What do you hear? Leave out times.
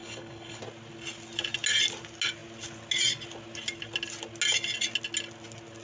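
Metal spatula scraping and clinking on a hot iron tawa as fried pointed-gourd fritters are lifted off, in irregular strokes, with a faint sizzle of oil underneath.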